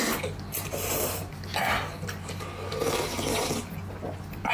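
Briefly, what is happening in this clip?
A person eating noisily.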